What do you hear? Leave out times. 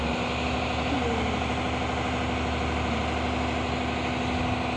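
Front-loader garbage truck's engine idling steadily.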